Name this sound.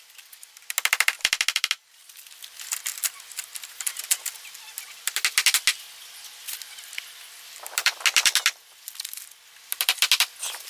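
power driver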